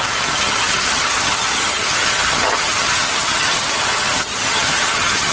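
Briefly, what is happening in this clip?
Shredded cabbage sizzling steadily in a hot pan as it is stir-fried with a wooden spatula, with a few faint knocks of the spatula against the pan.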